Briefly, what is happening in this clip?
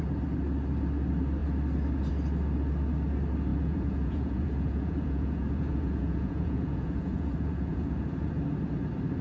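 Steady in-flight cabin noise of an Airbus A321, heard beside its CFM56 turbofan engine.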